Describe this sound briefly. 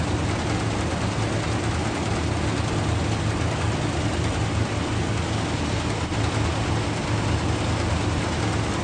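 Heavy machinery engine running steadily: a low hum under a broad rattling hiss.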